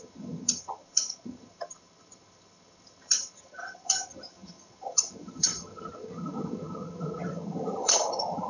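Bonsai pruning shears snipping twigs on an anting putri (Wrightia religiosa): about eight sharp, irregularly spaced snips, the loudest two near the end. From about halfway, a faint rustle of leaves and branches being handled.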